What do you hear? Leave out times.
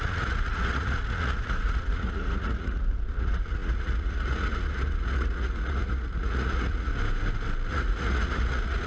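Silver hatchback's engine at full racing pace, its pitch rising and dropping several times as it revs through the gears and slows for corners. Heavy wind rush on the outside-mounted microphone sits over it.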